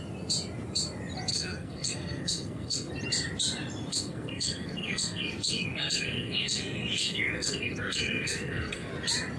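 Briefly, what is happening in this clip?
Indian palm squirrel calling.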